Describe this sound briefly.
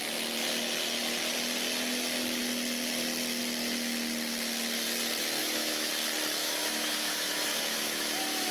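Garden tractor engines running hard while pulling a weight-transfer sled.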